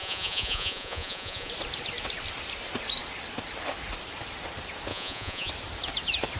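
Birds chirping and whistling: quick runs of short, high chirps that come in several spells, over a faint steady background hiss.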